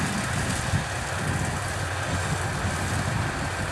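Kubota DC105X combine harvester running steadily while it cuts and threshes rice: a continuous engine and machinery drone.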